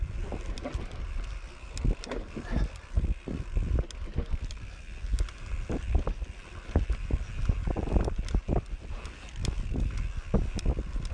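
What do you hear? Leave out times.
Mountain bike riding fast down dirt singletrack: a constant low rumble of wind on the camera's microphone and tyres on the ground, with many sharp knocks and rattles from the bike jolting over bumps and roots.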